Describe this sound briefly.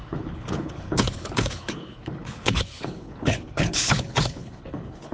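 Pneumatic nail gun firing nails into framing lumber several times, each shot a sharp bang with a short burst of air hiss, among knocks from boards being handled.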